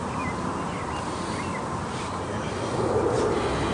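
Steady outdoor background noise with no clear handling sounds, with a few faint high chirps in the first couple of seconds. A low rumble swells a little about three seconds in.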